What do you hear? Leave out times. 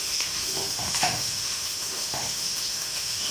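Eggs sizzling in hot oil in a non-stick wok as a slotted spatula stirs and breaks them up. The sizzle is a steady high hiss, with light scrapes and taps of the spatula against the pan scattered through it.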